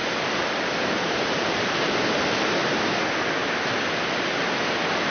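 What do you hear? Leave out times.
Small waves breaking and washing up a sandy beach: a steady rushing hiss of surf.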